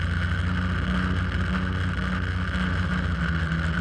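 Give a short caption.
Quadcopter's electric motors and propellers buzzing loudly and steadily, heard from the GoPro mounted on the drone itself. The pitch shifts now and then as the motors change speed while it flies.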